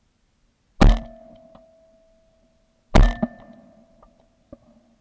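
Shotgun fired twice at a flying duck, the two shots about two seconds apart, recorded from a camera mounted on the gun barrel; each blast is followed by a short ringing tone.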